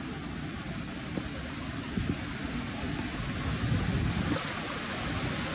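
Muddy floodwater running in a shallow sheet along a yard path: a steady wash of flowing water. A couple of short knocks come about two seconds in.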